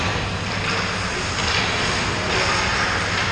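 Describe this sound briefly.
Indoor ice hockey rink during play: a steady low hum under scraping swishes of skates on the ice.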